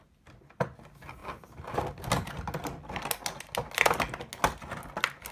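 Small plastic toy pieces and their packaging handled on a tabletop: a quick, irregular run of clicks, taps and rustles that starts about half a second in.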